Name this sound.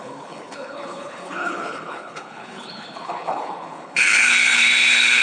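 buzzer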